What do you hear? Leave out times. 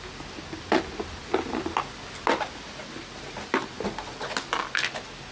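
Sharp clicks and knocks of a plastic clip-lid food container being handled on a concrete floor and opened.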